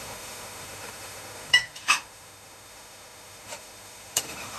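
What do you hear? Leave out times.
A metal spoon stirring cabbage and sliced sausage in a frying pan.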